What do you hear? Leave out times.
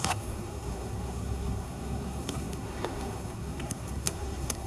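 Scattered light clicks and metallic taps of pliers gripping a battery-charger lead's ring terminal at a car battery post, over a steady low hum.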